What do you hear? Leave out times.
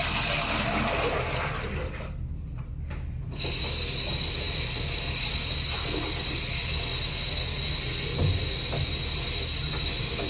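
Tap water running steadily into a bucket, with a thin steady whistle.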